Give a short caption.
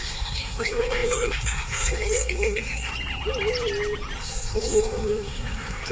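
Wild birdsong: many birds chirping and trilling.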